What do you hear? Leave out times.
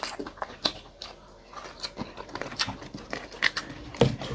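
Close-miked eating: people biting, chewing and crunching food, with many irregular short clicks, crackles and mouth smacks.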